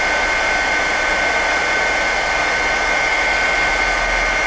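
Handheld craft heat tool blowing steadily: a fan rush with a steady high whine, drying paint on a paper tag.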